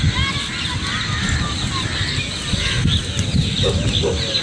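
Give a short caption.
Many birds chirping and calling in short, high-pitched bursts, a continuous busy chorus.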